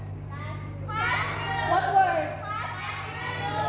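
Several children's voices calling out at once, answering a picture-card word game, over a steady low hum.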